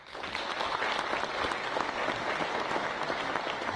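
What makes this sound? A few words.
applause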